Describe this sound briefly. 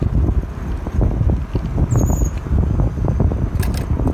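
Wind buffeting a phone microphone on a moving bicycle, a loud, rough rumble that rises and falls with the riding, over street traffic.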